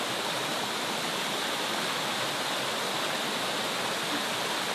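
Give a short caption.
Mountain stream rushing over rock slabs and small cascades: a steady, even rush of water.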